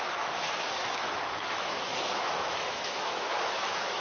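Slot cars running laps on a multi-lane track: a steady whirring hiss from their small electric motors and their pickups and tyres on the track, with faint ticks now and then.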